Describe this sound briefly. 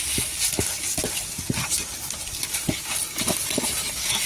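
Wooden stirring stick knocking and thudding against an aluminium pot as stiff maize-flour ugali is mashed and turned.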